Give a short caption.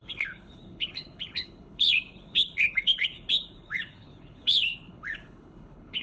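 Red-whiskered bulbuls singing against each other, quick short bright whistled phrases following one another almost without pause.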